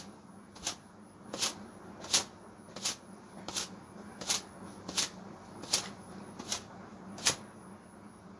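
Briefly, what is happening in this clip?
Long wet hair being slapped dry.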